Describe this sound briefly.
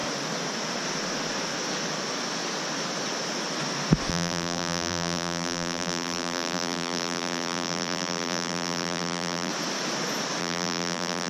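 A fast, rocky mountain stream rushing steadily over stones, a continuous hiss of flowing water.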